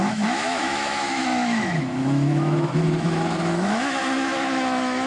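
Ford Escort Zakspeed BDA Group 4 race car's Cosworth BDA four-cylinder engine revving hard as the car pulls away from a standing start and accelerates past. The pitch climbs at first, drops to a lower, steadier note about two seconds in, then climbs again about four seconds in.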